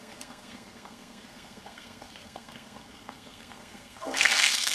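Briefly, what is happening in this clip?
Medu vadai batter deep-frying in hot oil in a kadai.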